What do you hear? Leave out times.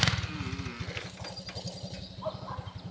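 Mini bike's small engine running at a distance.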